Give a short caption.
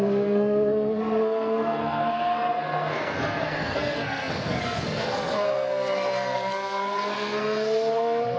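Sauber C34's Ferrari 059/4 1.6-litre V6 turbo Formula 1 engine at racing revs, its pitch climbing steadily under acceleration.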